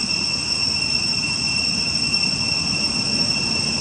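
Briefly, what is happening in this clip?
Steady high-pitched insect drone, one unbroken tone with a fainter overtone above it, over a low background rumble.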